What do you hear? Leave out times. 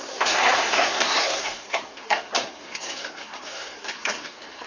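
Milking-parlour equipment at work: repeated sharp metal clanks and clatters.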